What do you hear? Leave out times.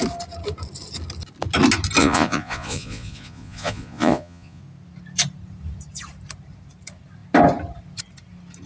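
Hands working a vehicle wiring harness at the ignition switch with pliers: scattered clicks, rustles and small metallic snaps of wires, connector and tool being handled.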